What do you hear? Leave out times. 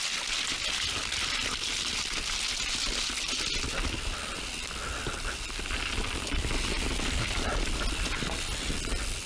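Mountain bike descending a muddy dirt singletrack: tyres crackling over the ground, with frequent clicks and rattles as the bike goes over bumps, over a steady low rumble of wind on the microphone.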